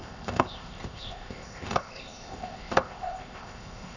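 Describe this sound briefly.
Chef's knife slicing smoked sausage on a wooden cutting board, each cut ending in a sharp knock of the blade on the board.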